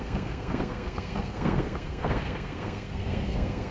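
Wind buffeting the microphone over a boat engine running steadily.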